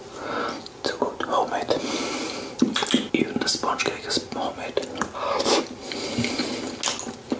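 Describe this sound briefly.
Close-miked chewing and wet mouth sounds of a man eating soft strawberry cream cake roll, with many small clicks of lips and fork.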